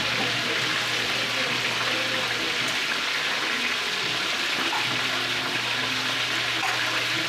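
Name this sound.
frying food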